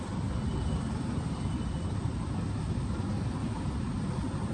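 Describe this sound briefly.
The diesel engine of a 'Thumper' diesel-electric multiple unit (English Electric 4SRKT) running under power as the train pulls away and gathers speed. A steady, heavy low drone.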